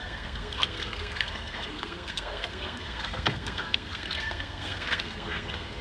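Water splashing and trickling as a wire fox terrier paws and noses at a ball in a shallow plastic kiddie pool, in a string of short, sharp splashes, with voices in the background.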